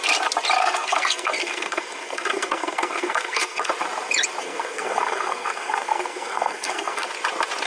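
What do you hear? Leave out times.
Scrub sponge rubbed hard over a wet, soapy bathtub surface: irregular squeaks and rubbing strokes.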